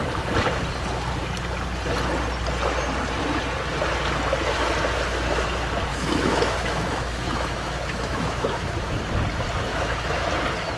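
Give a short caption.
Small, gentle waves washing and lapping in the shallows of a calm sea at neap tide.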